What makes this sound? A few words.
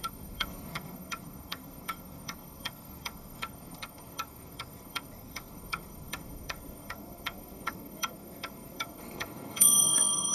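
clock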